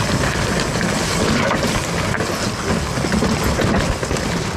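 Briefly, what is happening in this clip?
Nordest Bardino steel hardtail mountain bike rolling over a rocky trail: tyre noise with many short knocks and rattles from the bike over rocks and roots.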